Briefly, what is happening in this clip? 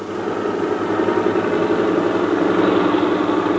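Crawler tractor engine running steadily.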